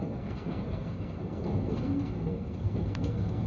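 Inside a JR West 115 series electric multiple unit running out of a station: a steady low rumble of traction motors and wheels on rail. About three seconds in there is one sharp click of a wheel over a rail joint.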